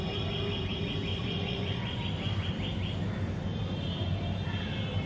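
A bird's rapid trill of short, evenly repeated high chirps, about seven a second, lasting about three seconds, over a steady low hum.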